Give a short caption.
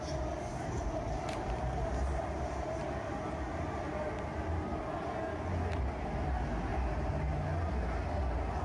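Low, steady rumble of outdoor city street noise.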